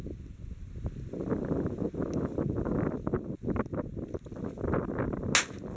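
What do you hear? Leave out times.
Wind buffeting the microphone throughout.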